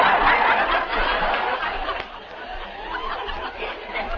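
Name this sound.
audience laughter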